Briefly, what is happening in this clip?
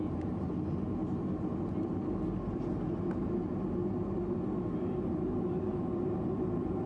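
Steady cabin noise of a Boeing 737-500 with its CFM56-3 turbofan engines running, a constant hum over a low rumble, heard from inside the passenger cabin.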